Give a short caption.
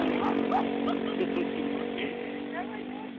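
2005 Honda TRX ATV engine revving hard while the quad spins donuts in dirt, its pitch rising and falling again and again.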